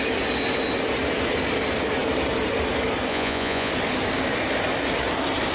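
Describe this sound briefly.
Model trains running on the layout's track: a steady running noise of motors and wheels on the rails.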